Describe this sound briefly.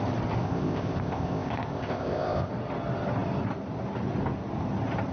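Small ride-on kiddie train running along its rails: a steady rumble and rattle of the cars in motion, with a few faint clicks.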